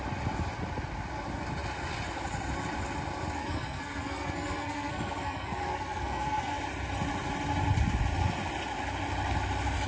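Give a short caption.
Tractor diesel engine running steadily at a constant speed, swelling a little louder a few times.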